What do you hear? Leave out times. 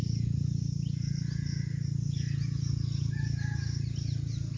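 Outdoor ambience: small birds chirping in many short, falling notes, over a steady low hum and a faint, steady high insect drone.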